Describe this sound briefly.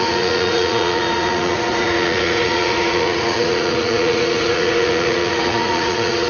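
Table-mounted router running at a steady high-pitched whine as a wooden drawer is fed by hand around a round-over bit, rounding over its edge.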